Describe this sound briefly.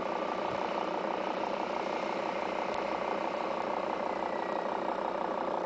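Steady engine hum at a constant level, with no change in speed.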